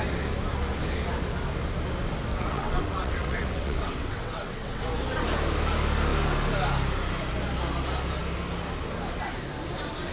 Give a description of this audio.
Walking in the traditional market, lunar New Year, traffic sound, vendors peddling, Binaural recordings, Sony PCM D100+ Soundman OKM II